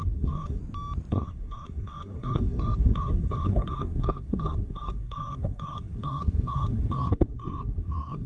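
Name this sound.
variometer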